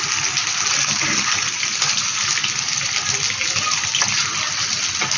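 Raw chicken pieces sizzling in hot spiced masala in a pan as they are stirred in with a wooden spatula: a steady hiss with a few light scrapes and clicks of the spatula.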